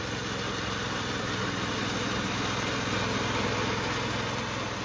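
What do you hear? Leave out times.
Hyundai two-wheel mini tractor's 7 hp four-stroke engine running steadily under load as its reaper cuts standing wheat.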